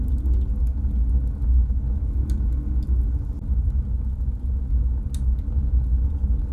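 A steady deep rumble, with a few sharp crackles from a wood-burning stove fire about two and a half and five and a half seconds in.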